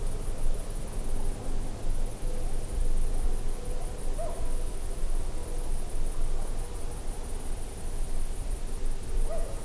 Siła, Pole - Full moon quiet
Last days of summer. Full moon in the middle of nowhere.